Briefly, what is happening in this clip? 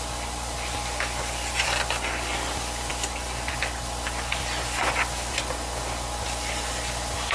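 Glossy pages of a photobook being turned by hand, with a few soft paper flicks and light clicks.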